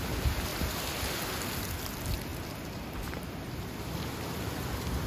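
Wind gusting through trees, with dry fallen leaves rustling and skittering over a gravel path. It eases a little around the middle and picks up again near the end.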